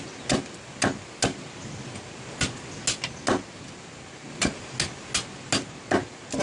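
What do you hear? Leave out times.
Machete chopping bamboo slats against a wooden chopping block.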